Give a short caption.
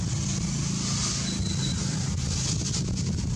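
A motor engine running steadily: a low, even hum with a hiss over it.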